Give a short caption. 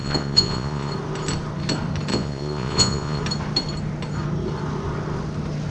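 Hands working a fuel sump fitting in the bottom of a fuel tank.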